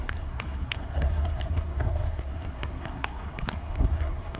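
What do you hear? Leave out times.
Squirrel foraging in loose birdseed in a feeder tray: irregular sharp clicks and ticks as seeds and husks are pushed about and cracked, over a steady low rumble.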